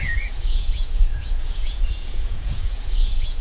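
Outdoor ambience: wind buffeting the microphone with a gusty low rumble, and birds chirping briefly now and then.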